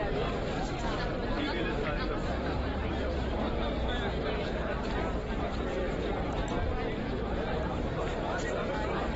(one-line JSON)
{"title": "kottbusser damm, schönleinstr. - demonstration, street blockade", "date": "2013-04-13 18:40:00", "description": "a demonstration against gentrification in this area blocked this usually very noisy street, almost no traffic audible. some tension between police and demonstrators is present.\n(Sony PCM D50, OKM2 binaural)", "latitude": "52.49", "longitude": "13.42", "altitude": "40", "timezone": "Europe/Berlin"}